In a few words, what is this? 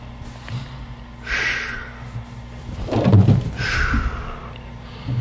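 breathing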